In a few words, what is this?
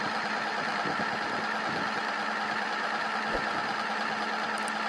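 sewing machine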